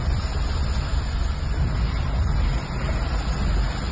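Car driving slowly through shallow floodwater, heard from inside: a steady low rumble with a hiss over it.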